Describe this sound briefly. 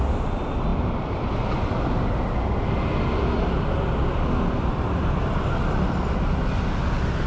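Steady road traffic noise of a busy city street.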